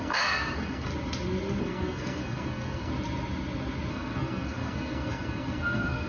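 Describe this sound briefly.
Restaurant background hum with scattered light clinks of dishes and utensils on a plate.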